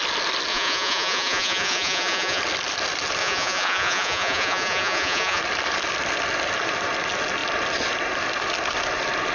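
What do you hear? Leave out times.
Whole crappie frying in hot oil in a small frying pan.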